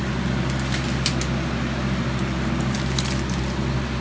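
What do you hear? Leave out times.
Box fan running with a steady low hum, with a few faint clicks and rustles from handling the wigs and their plastic rollers.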